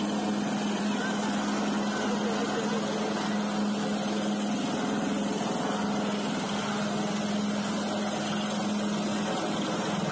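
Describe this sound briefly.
Military helicopter hovering low, its rotor and turbine engine making a loud, steady drone with a strong low hum.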